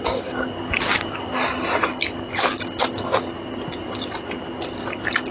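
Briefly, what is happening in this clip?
Close-miked mouth sounds of a man eating curry and rice with his hand: wet chewing and lip smacking, with many short sharp clicks and squishes. A faint steady high whine and a low hum run underneath.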